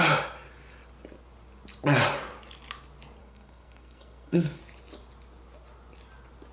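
A man's sharp, breathy exhales, three of them about two seconds apart, the last one shorter, as he reacts to the burn of very spicy fried chicken. Faint chewing between them.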